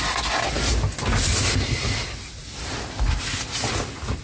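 Paper rustling as glossy magazine pages are handled and turned, loudest about one and a half seconds in.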